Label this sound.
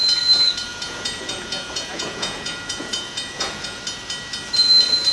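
crossing bell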